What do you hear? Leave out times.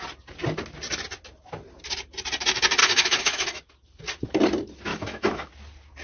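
Scattered clicks, knocks and rustling from hand work fitting PVC electrical conduit and its clips against a brick wall.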